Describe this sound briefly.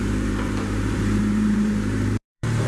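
A Honda Civic's four-cylinder engine just started and running, its pitch swinging up and down a few times as the throttle is worked.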